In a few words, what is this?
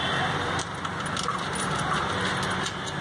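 metal parts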